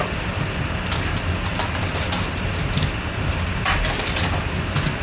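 Cardboard trading-card box being opened and its foil packs handled: scattered light taps and clicks, the loudest about three and a half seconds in.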